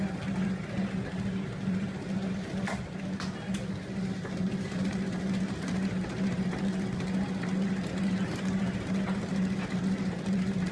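Spiral mixer's electric motor running with a steady hum as its spiral hook kneads dough in the steel bowl. A couple of sharp clicks come about three seconds in.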